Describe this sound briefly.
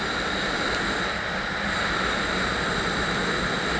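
Motorcycle on the move.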